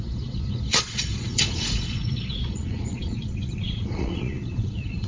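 A single shot from a PCP air rifle (FX Impact MK2): one sharp crack about half a second in, followed about two-thirds of a second later by a fainter knock.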